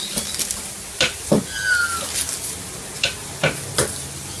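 Aluminium top-mount intercooler being set down onto the engine, knocking and clunking against its brackets and fittings: about five sharp knocks, the loudest about one and a half seconds in. A short, slightly falling high chirp follows that loudest knock.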